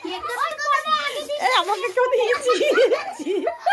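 Several children's voices shouting and giggling at once, high and excited, overlapping throughout.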